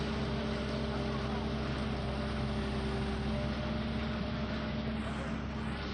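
Komatsu PC210 hydraulic excavator's diesel engine running steadily while the boom and bucket are moved.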